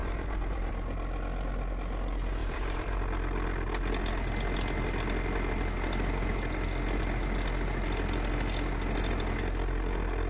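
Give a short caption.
Lada 4x4 Urban's heater blower motor running with the engine idling: a steady rush of air through the dash vents.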